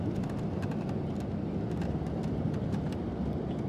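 Steady engine and road noise inside a moving coach, with frequent light ticks and rattles.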